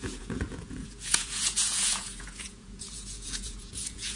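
Sheets of paper rustling and sliding as they are handled, in several short bursts, loudest about two seconds in.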